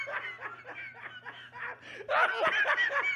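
Men laughing hard, a run of snickering and chuckling that swells again about two seconds in.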